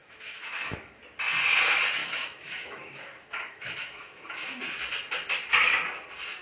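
Cable lat pulldown machine being loaded and worked: a knock about half a second in, then the cable running over its pulleys in uneven hissing surges with small clicks as the weight stack rises and falls.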